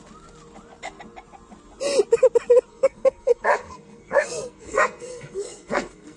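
A Dobermann barking and a rooster clucking and squawking at each other. After a quiet start, a quick run of short calls begins about two seconds in, then several sharper, louder calls follow.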